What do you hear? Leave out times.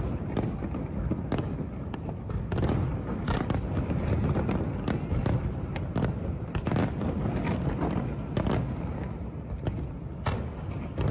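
Fireworks display.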